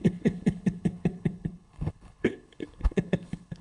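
A man's held-back laughter: quick pulses about five a second, a short break, then a second run of laughs.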